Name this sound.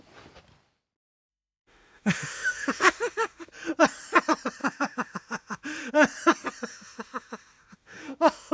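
laughter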